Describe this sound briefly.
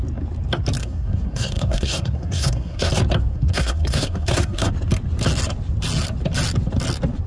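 Hand ratchet with a 10 mm socket clicking in quick, uneven runs as it tightens a coil-pack bolt.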